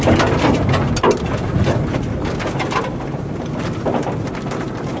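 Strong wind near a large tornado, an uneven low rumble and buffeting, with scattered sharp knocks and taps throughout, more of them in the first half.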